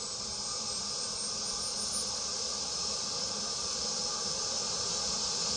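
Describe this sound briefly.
MBB-Kawasaki BK 117 helicopter's twin turboshaft engines spooling up during start, the main rotor gathering speed. A high turbine whine rises slowly in pitch over a strong hiss, and it grows steadily louder.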